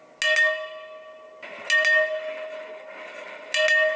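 Brass ship's bell struck three times in quick double strikes, the pairs about a second and a half apart, each pair left ringing.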